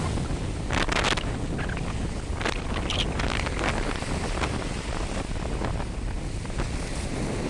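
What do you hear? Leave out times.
Rough Sea of Azov surf breaking and washing up a sandy shore, with strong wind buffeting the microphone in a constant low rumble.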